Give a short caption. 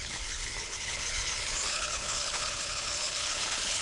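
Whine of a small RC crawler's drivetrain: the stock motor run through a Hobbywing 1080 ESC and the geartrain, its pitch rising and falling with the throttle as it crawls.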